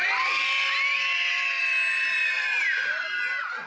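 A crowd of children shouting together on cue in one long held shout of many high voices, lasting about three and a half seconds before fading.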